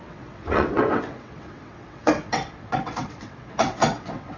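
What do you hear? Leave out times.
Dishes and kitchen utensils clinking and knocking on a countertop: a handful of separate short clatters.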